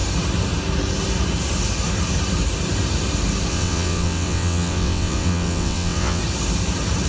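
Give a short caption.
Steady road and wind noise inside a car driving at speed alongside a running diesel freight locomotive.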